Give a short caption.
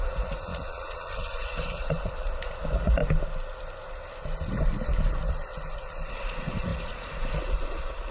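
Muffled underwater sound picked up by a camera in its housing: water rumbling with irregular low thumps and knocks.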